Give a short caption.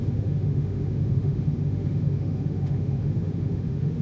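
Steady low rumble and hum of an Airbus A330-300's Rolls-Royce Trent 700 engines at idle, heard from inside the passenger cabin, with the aircraft waiting before its takeoff roll. The engine sound does not rise.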